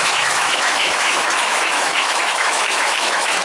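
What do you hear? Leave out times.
Audience applauding, a dense patter of hand claps.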